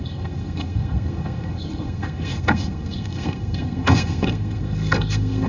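A few small clicks and knocks as a child handles a parked golf cart's dashboard and seat, with one sharp, loud knock a little over three and a half seconds in.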